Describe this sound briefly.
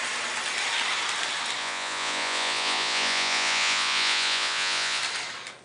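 Lionel Santa Fe RS-3 O-gauge model diesel locomotive running along the track, a steady whirring rush of motor and wheels with fine rail clicks. It grows as the locomotive comes past close by.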